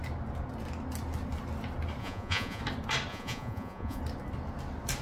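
A deck of oracle cards handled and tapped against a table: a few short, sharp clicks over a low steady hum.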